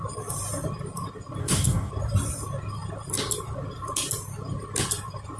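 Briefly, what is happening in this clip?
Small hand-held thread snips cutting away the excess fabric around an embroidered patch.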